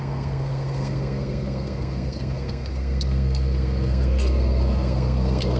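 A motor vehicle's engine running with a steady low hum that grows louder about halfway through. A few faint short high ticks sound over it.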